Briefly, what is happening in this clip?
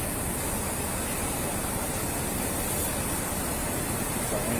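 Steady outdoor background hiss picked up by a police body camera's microphone, even and without any rhythm or tone.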